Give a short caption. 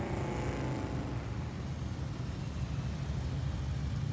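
A procession of touring motorcycles riding past one after another, their V-twin engines running in a steady low rumble.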